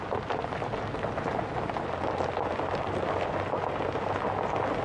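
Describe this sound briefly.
Loose gravel crackling and crunching under slowly rolling wheels: a dense, irregular patter of small pops and clicks with no engine tone.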